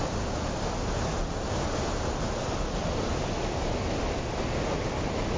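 Upper Düden Waterfall pouring over its rock ledge at close range: a loud, steady rush of falling water.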